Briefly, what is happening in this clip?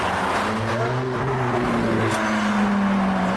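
Several supercars pulling away one after another, their engines revving with rising and falling pitch as they accelerate and change gear.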